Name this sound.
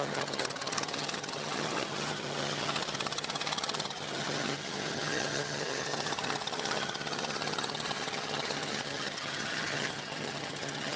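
snowmobile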